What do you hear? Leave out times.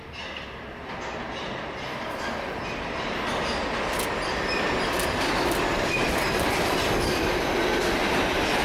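R46 subway train pulling into an underground station.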